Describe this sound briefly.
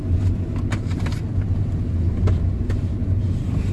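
A car driving slowly along a town street: a steady low engine hum and road rumble, with scattered light clicks and knocks.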